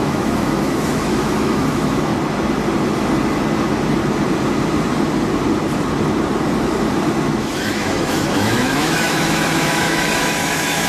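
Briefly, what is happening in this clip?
A steady, loud engine and traffic rumble.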